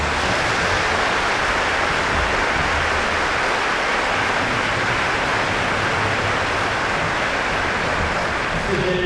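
Concert audience applauding at the close of a piece: dense, steady clapping that breaks out at once and fades near the end.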